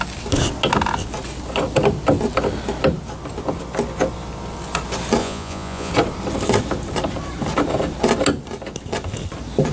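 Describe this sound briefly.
Plumbing fittings being handled and fitted by hand.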